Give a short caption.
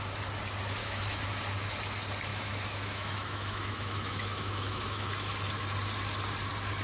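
Small masala-coated fish deep-frying in hot oil in a frying pan.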